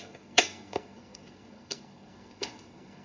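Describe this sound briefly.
Irregular clicks and taps of a screwdriver working the screws out of an air compressor's plastic fan cover, a dozen or so, a few of them sharp and loud.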